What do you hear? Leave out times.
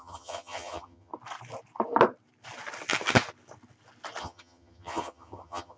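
Clear plastic packaging crinkling and rustling in irregular bursts as it is pulled from a small cardboard box and unwrapped by hand, with a couple of sharp crackles.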